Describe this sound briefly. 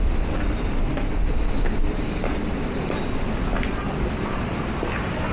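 Insects chirping in a steady high chorus, with scattered light clicks and a low rumble underneath.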